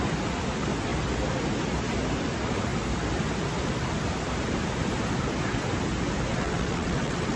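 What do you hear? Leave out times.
Shallow rocky stream rushing steadily over boulders and small cascades, a constant full hiss of running water.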